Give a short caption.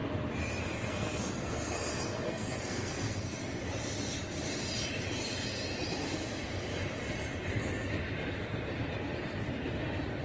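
Double-stack container well cars rolling past: a steady rumble of steel wheels on rail, with some faint high wheel squeal.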